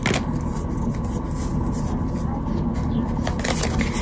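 Pokémon trading cards being handled and flipped through by hand, quiet card-on-card rustling with one sharp click just after the start and a few light ticks near the end.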